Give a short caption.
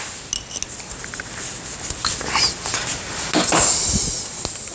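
Irregular metallic clinks and short scrapes of hand tools on engine parts as the piston pin is worked out of the piston of a scooter engine, in scattered bursts with pauses between.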